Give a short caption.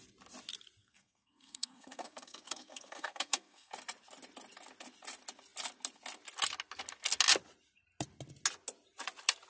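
Metal hand tools clicking and clinking in rapid bursts while the bolts of a dashboard frame are worked loose, with short pauses between the bursts.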